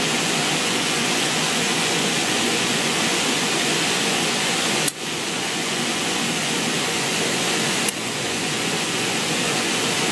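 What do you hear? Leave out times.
Steady rushing air noise of an indoor shooting range's ventilation, broken by several sharp gunshot cracks.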